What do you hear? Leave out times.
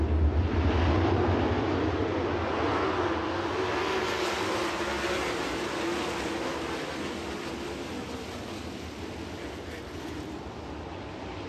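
A pack of winged sprint cars racing past on a dirt oval, their V8 engines at full throttle.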